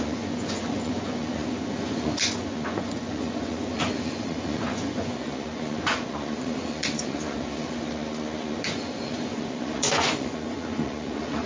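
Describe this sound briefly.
Side cutters snipping through wires and plastic connectors from a PC's power leads, giving irregular sharp clicks and small plastic pieces clattering down.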